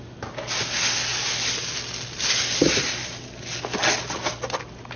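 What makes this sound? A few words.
plastic bag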